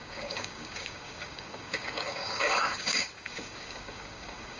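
A rusted bolt, loosened by heating, being turned out with locking pliers: faint grating and scraping of metal on metal, a louder scrape a little past halfway, then a single sharp metallic click about three seconds in.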